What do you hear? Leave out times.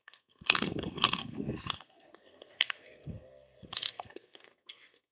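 Biting into and chewing a crunchy chunk of baked cornstarch.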